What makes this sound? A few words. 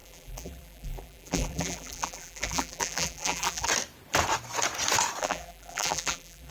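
packaging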